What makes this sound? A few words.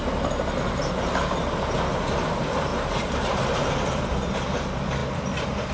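bulldozer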